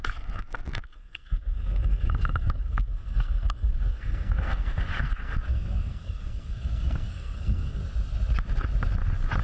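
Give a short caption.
K2 skis running downhill on packed, groomed snow: the edges rasp and scrape continuously while wind buffets the low, boot-mounted camera's microphone in a loud, steady rumble.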